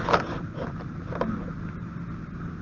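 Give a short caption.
Vehicle engine running steadily, heard from inside the cab as a low rumble with a constant hum. A few knocks and clatters break in.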